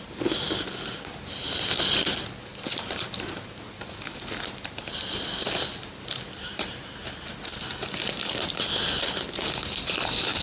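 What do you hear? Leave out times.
Plastic wrapping on a DVD case crinkling and tearing in short, irregular bursts as it is worked off by hand, with a few sharp clicks.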